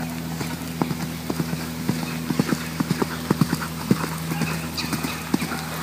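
Horse cantering on a sand arena: faint, uneven hoofbeats that grow loudest as the horse passes close, about three to four seconds in, then fade as it moves away.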